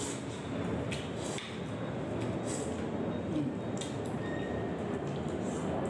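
Close-up eating sounds: instant noodles slurped and chewed, with a fork and spoon scraping and clinking against a metal wok several times, over a steady low rumble.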